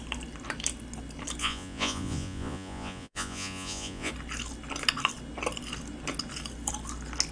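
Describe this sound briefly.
Close-up mouth sounds of a person chewing a mini glutinous-rice donut.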